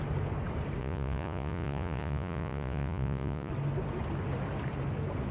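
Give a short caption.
Motorboat engine running at a steady speed, with water rushing past the hull; it stays even throughout.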